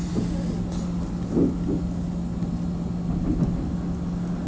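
Running noise inside a 24-series sleeper carriage as the train rolls slowly: a steady low rumble under a constant hum, with a few soft knocks from the wheels on the track.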